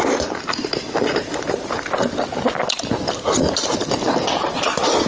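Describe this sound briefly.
Close-miked mouth sounds of a man eating very tender braised pork knuckle: wet lip smacks, chewing and sucking at the meat in a quick irregular run of clicks.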